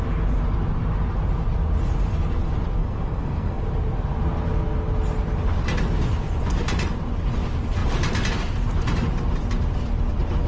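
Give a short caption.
Scania Omnicity single-deck bus (Scania CN230UB chassis) heard from inside while under way: steady running rumble with a whine from a worn-out ("knackered") rear differential.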